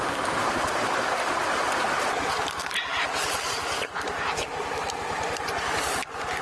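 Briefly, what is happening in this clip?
Cooked crab shell cracking and crunching as it is chewed and pulled apart.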